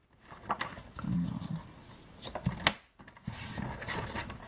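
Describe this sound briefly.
Sheets of patterned designer paper being handled on a work mat: light rustling and sliding, with a few soft taps and sharp clicks as the paper is picked up and set down.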